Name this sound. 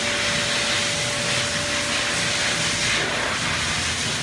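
electric motor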